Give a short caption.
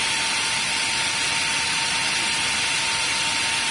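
Sanyo Denki San Ace 120 (9SG1212P1G03) high-speed 120 mm fan running flat out at its rated 12 volts, drawing about 4 amps. It makes a loud, steady rush of air with a constant whine underneath.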